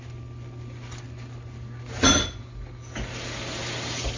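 A single loud clatter of kitchenware against the pan or a dish about two seconds in, over a steady low hum. A soft hiss builds through the last second and a half.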